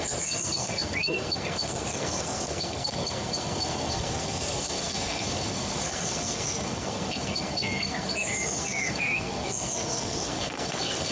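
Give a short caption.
Wild birds chirping and trilling, with repeated short high notes and quick runs of ticks over a steady outdoor hiss.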